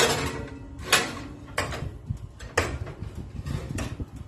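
Metal roasting tray scraping onto an oven's wire rack with a short ringing scrape, then three sharp clanks as it is pushed further in.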